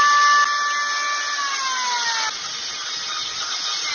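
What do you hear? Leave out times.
Electric angle grinder with a sanding disc, its motor whining steadily over a hiss as the disc sands a pine tabletop.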